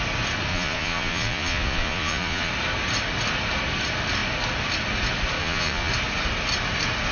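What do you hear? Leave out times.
Vina Roaster gas-fired drum coffee roaster running during a roast.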